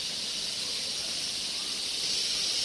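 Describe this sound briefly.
A steady high-pitched insect drone, typical of a tropical cicada chorus, growing slightly louder, with a few faint chirps.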